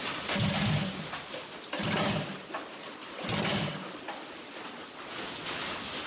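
Cold, hot-rodded Predator 212 single-cylinder go-kart engine being pull-started by its recoil rope: three short bursts of cranking about a second and a half apart, and it does not keep running. The engine is hard to start when cold.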